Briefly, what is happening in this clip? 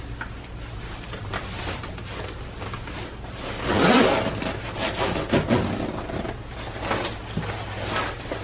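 Nylon shell of a puffer winter coat rustling and rubbing as it is put on and shifted on the body.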